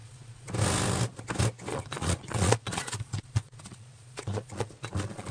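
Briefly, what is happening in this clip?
Flannel fabric rustling and sliding as it is gathered and fed at a sewing machine, in several short bursts with scattered clicks.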